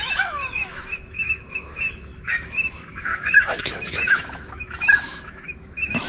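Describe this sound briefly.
Duck calls: rapid runs of short, repeated notes in several bursts.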